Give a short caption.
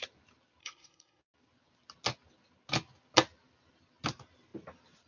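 Clear hard plastic trading-card cases clacking against each other and the playmat as a stack is picked up and sorted, giving about nine sharp, irregular clicks.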